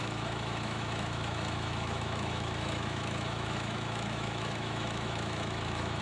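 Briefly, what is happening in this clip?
Bridgeport milling machine spindle turning a reground three-quarter-inch end mill that is cutting an aluminium block at a slow finishing feed.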